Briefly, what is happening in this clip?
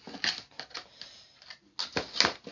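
A small knife cutting and scraping at the stiff plastic strips that hold a toy blaster in its box, making irregular clicks and scrapes.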